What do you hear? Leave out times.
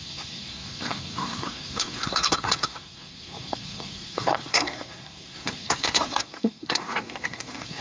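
A steady, high-pitched chorus of insects.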